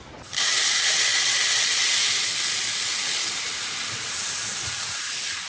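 Silica gel beads pouring out of a tilted plastic tub into another plastic tub: a steady rushing hiss that starts suddenly about half a second in and slowly fades.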